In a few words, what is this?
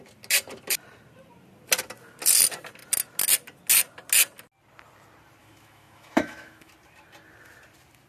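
car seat rails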